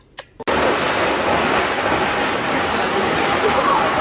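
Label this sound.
laughter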